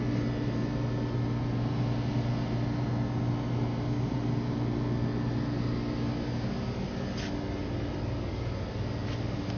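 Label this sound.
building hum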